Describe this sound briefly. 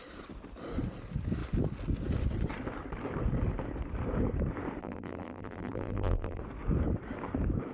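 Mountain bike being ridden over rough trail: wind buffeting the camera microphone, with a rumble and irregular knocks and rattles from the tyres and bike over bumpy ground.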